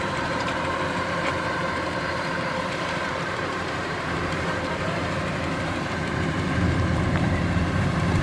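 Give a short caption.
Kubota DC-93 rice combine harvester running steadily as it cuts and threshes.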